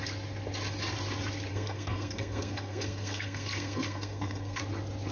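Wooden spoon stirring a stiff roux and milk in a stainless steel saucepan, knocking and scraping against the pan in short irregular clicks, over a steady low hum.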